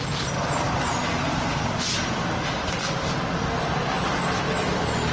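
A steady low mechanical rumble in the background, with a few brief sharp clicks and rustles from a plastic parts packet being handled and opened.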